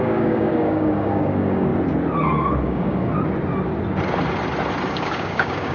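A column of vintage military trucks slowing to a halt: engine notes falling in pitch and a brief brake squeal about two and a half seconds in, then engines idling with scattered clunks and knocks.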